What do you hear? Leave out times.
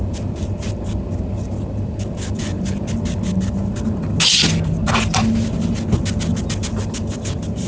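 Hands rolling and stretching ropes of dough on a wooden tabletop: faint rubbing and patting.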